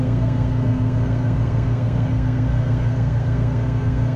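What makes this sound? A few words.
truck engine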